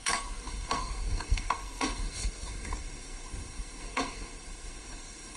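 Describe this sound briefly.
Screwdriver turning out the spring-loaded mounting screws of a stock CPU cooler on a motherboard, the metal tip and screws giving irregular sharp clicks and ticks, about fifteen over the span.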